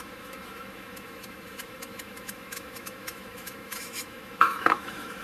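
A small round file scraping inside a hole in a plastic model hull, widening it to take a 5 mm magnet: faint, quick, scratchy strokes. A brief louder sound about four and a half seconds in.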